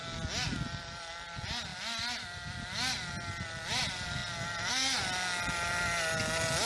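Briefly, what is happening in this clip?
A CEN Fun Factor ST radio-controlled stadium truck's engine running as the truck is driven, its pitch rising and falling over and over with throttle, and louder on close passes.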